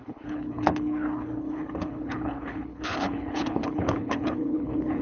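A cardboard gift box being handled and opened by hand: irregular rustles, scrapes and light taps as its elastic cord is slipped off, over a steady low hum.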